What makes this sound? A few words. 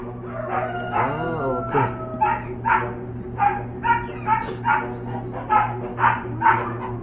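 dog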